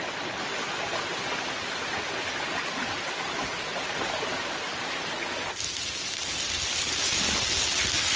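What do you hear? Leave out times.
Shrimp sizzling on a flat stone slab heated over a wood fire.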